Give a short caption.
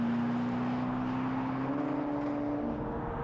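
HSV VX Clubsport's 5.7-litre LS1 V8 driving past under acceleration. Its pitch climbs and falls repeatedly as it revs through the gears, over a series of drive-bys.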